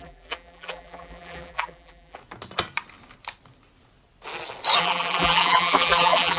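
A few faint handling clicks, then about four and a half seconds in a cordless drill starts up and spins a Kohler K321 single-cylinder engine by its crankshaft nut, its whine wavering in pitch as the crank turns. The engine is turned in its normal direction, so the automatic compression release holds compression off and the gauge reads next to nothing.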